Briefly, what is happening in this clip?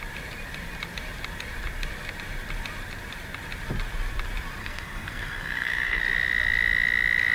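Toads trilling, noisy.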